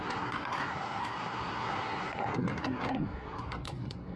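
Sharp clicks and small knocks from handling a vehicle's fuel filler, with a quick run of clicks near the end as the fuel cap is twisted shut, over a low steady hum.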